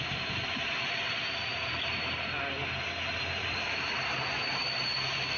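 Steady outdoor rushing noise with a low hum and a thin, constant high whine, swelling a little near the end.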